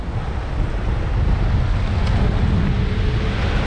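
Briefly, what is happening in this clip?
Road traffic heard from a moving bicycle: cars passing on the wet road, their tyre noise swelling and fading several times, over a steady low rumble of wind on the microphone.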